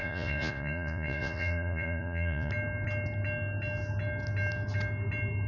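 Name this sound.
crossing bell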